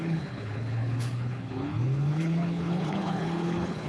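Off-road competition vehicle's engine revving. It holds a steady note, rises about two seconds in, holds higher, then drops back near the end as the throttle is worked through the dirt course.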